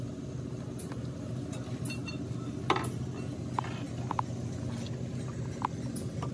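An engine running steadily, with a few sharp metallic clinks of tools or parts, the loudest about two and a half seconds in.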